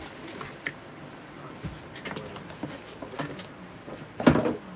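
Hands handling a subscription box's packaging and small cosmetic items: scattered clicks, taps and light rustling, with one louder knock about four seconds in.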